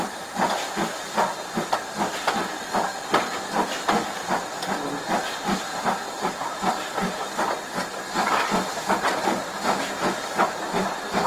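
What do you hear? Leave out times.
Steam locomotive under way, with hissing steam over a fast, even rhythm of beats.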